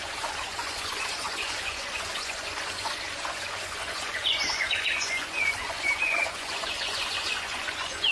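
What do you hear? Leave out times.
Birdsong.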